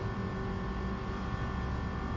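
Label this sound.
bird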